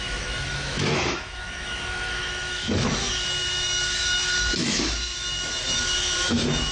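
Five dull thuds, roughly every two seconds, from drywall work on a building site, over a steady mechanical hum.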